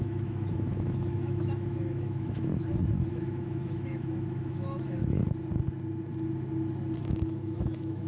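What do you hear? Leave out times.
Cabin sound of an Airbus A330-203 taxiing, its General Electric CF6 engines at idle: a steady low hum under a held whine, with a few short thumps.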